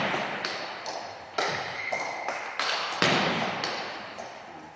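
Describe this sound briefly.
Table tennis ball hit back and forth in a long rally.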